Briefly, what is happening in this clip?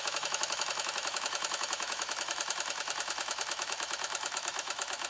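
Philips MP1002CA paraffin-heated Stirling engine generating set running with a fast, even mechanical beat.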